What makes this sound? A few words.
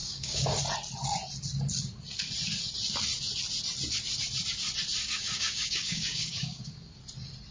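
charcoal drawing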